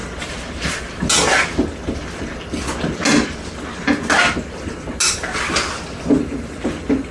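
Metal pots and cooking utensils clanking and clinking on the stove top, several separate knocks about a second apart; the loudest comes about three seconds in.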